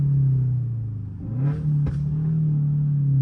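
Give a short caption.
Performance car engine pulling hard, its note climbing and dropping back sharply several times as through gear changes.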